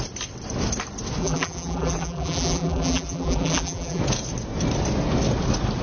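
Car driving over a cobblestone street, heard from inside the cabin: a low rumble from the tyres on the stones with a constant rattling and jingling over the bumps.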